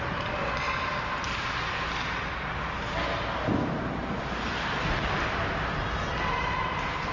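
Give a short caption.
Ice hockey game ambience in a rink: a steady wash of play noise.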